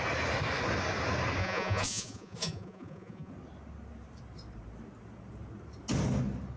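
A steady loud hiss that cuts off suddenly about two seconds in, followed by a click. Near the end comes a single loud knock.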